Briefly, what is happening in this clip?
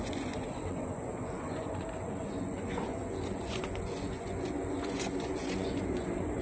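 Outdoor ambience dominated by a steady, high-pitched insect drone, with a few faint clicks.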